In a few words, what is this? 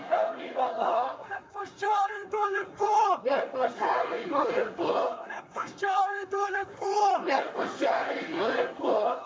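crowd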